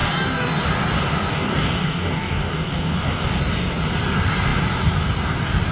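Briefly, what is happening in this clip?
Aérospatiale SA315B Lama's Turbomeca Artouste turboshaft turbine running steadily on the ground during its engine run-up: a constant high turbine whine over a low rumble.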